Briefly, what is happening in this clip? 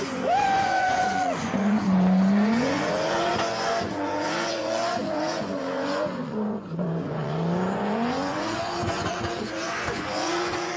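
Nissan Silvia doing a burnout: its engine revved hard and held high, the revs dropping and climbing back several times, with the rear tyres spinning and squealing. The loudest moment.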